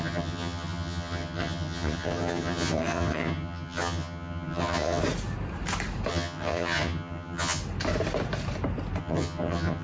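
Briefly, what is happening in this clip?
Irregular knocks, taps and rustles of cardboard boxes, paper packaging and small plant pots being handled and set down on a table-top.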